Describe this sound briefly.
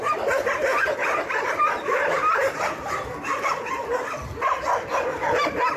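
Dogs barking and yipping, short calls following one another without a break.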